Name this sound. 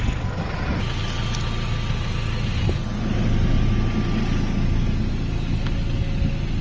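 car engine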